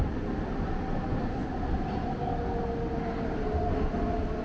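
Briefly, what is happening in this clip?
Metro train running at speed through a tunnel, heard from inside the carriage: a loud, steady rumble with whining tones that drift slightly in pitch.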